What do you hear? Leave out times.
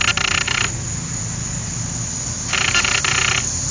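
Steady high-pitched insect chorus.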